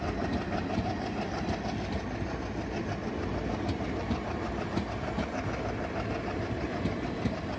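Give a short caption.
Passenger coaches of a train rolling past close by, their wheels clattering over the rail joints in a steady clickety-clack.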